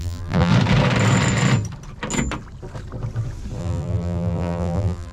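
A splash as a released fingermark, hung on a release weight, is dropped over the side and sent down into the sea, followed by water and wind noise at the boat.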